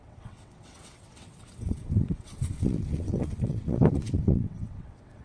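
Footsteps crunching on gravel, irregular and loudest from about one and a half seconds in to near the end.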